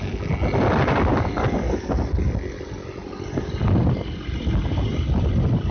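Quad bike engines running as they drive over sand, mixed with heavy wind buffeting on the microphone.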